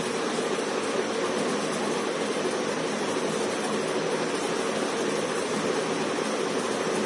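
Steady, even background hiss.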